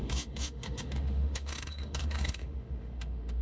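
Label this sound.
gumball machine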